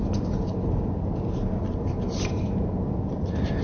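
Magic: The Gathering trading cards being flipped one by one through a freshly opened booster pack in the hands: faint card-on-card slides and flicks, a few light clicks, over a low steady room hum.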